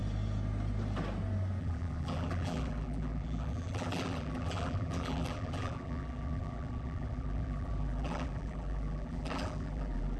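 CAT tracked hydraulic excavator's diesel engine running steadily as the machine pivots on the spot, with a dozen or so sharp metallic knocks and clanks from its steel tracks and bucket.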